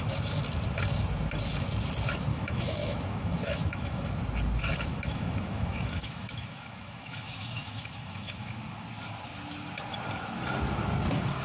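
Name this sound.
fuel pump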